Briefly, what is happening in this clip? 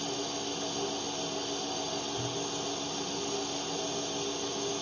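Engine-driven vacuum pump of a portable milking machine running steadily, drawing vacuum for the teat cups during milking.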